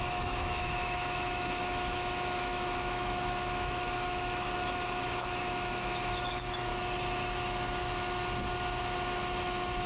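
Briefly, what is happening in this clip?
A steady machine hum with several fixed tones.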